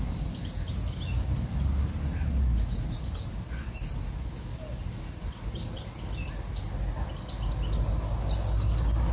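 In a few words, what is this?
bird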